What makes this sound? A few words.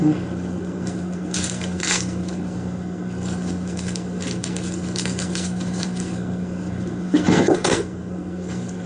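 plastic wrap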